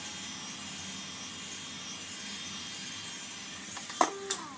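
Small handheld heat gun running with a steady fan hum, blowing hot air to soften the screen adhesive. A single sharp knock about four seconds in, with a brief ringing after it.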